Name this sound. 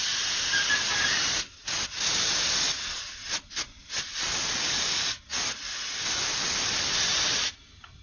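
gas hiss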